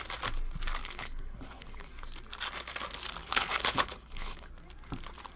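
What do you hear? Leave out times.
2014 Panini Prizm Baseball foil card packs crinkling and rustling as they are handled and pulled from the box.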